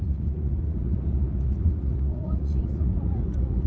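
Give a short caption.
Cabin noise of an Airbus A320 airliner landing: a steady low rumble of engines and airflow.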